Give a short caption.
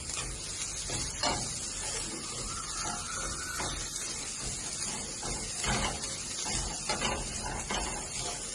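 A spatula stirring grated coconut, sugar and cardamom in hot ghee in a non-stick frying pan.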